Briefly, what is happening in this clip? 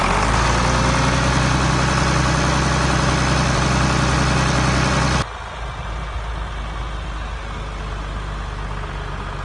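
International 1066 tractor's turbocharged six-cylinder diesel running, heard close to the engine.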